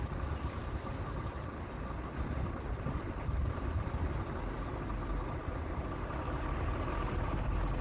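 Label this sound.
background rumble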